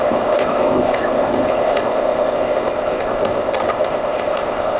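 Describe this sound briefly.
Steady roar of a large whitewater rapid: rushing, churning water at an even level.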